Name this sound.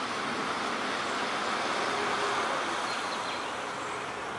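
bird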